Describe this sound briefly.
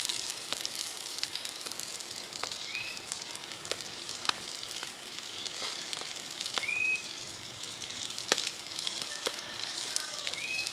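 Skewered whole shrimp sizzling faintly on a hot stone over a wood fire, with scattered small pops.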